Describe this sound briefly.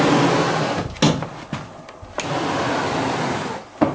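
A door's lever-handle latch clicks.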